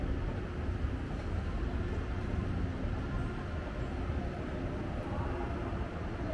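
Steady city ambience: a continuous low rumble with faint, indistinct voices mixed in.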